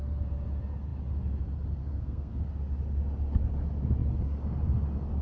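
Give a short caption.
Wind buffeting a body-worn camera's microphone high up on a parasail.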